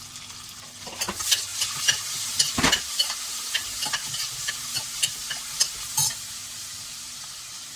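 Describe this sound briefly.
Sliced onions sizzling in hot oil in a pressure cooker, a steady hiss that slowly fades.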